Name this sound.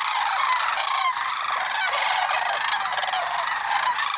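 bird flock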